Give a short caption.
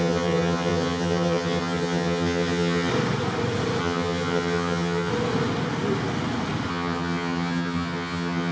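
Steady rushing of muddy floodwater flowing over and around stones.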